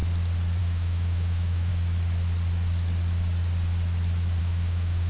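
Steady low electrical hum, with a few faint computer mouse clicks over it: a quick run of clicks at the start, then a pair about three seconds in and another about four seconds in.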